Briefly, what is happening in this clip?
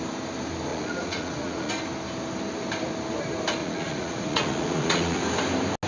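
Metal spatula clacking and scraping on a steel griddle as a cheese and tomato toast filling is chopped and mixed.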